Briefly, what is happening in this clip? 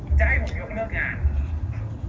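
Speech from the drama episode playing, heard faintly through the room, with a low rumble coming and going underneath.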